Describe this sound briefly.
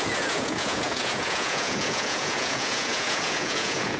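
Firecrackers packed inside a burning Ravan effigy going off.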